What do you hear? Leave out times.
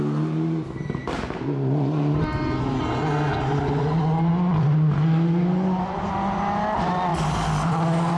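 Several rally cars passing one after another on a stage, engines revving hard, the pitch climbing and dropping repeatedly through gear changes and lifts, with some tyre noise on the loose surface.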